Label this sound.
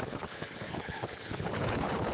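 wind and waves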